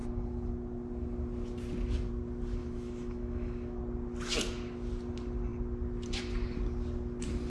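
A steady low electrical hum with a few faint, brief handling noises; the clearest, about halfway through, has a short falling squeak.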